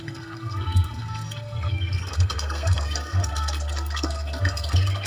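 Water poured by hand in a thin stream into a shallow glass tank, splashing and trickling, over a steady low rumble.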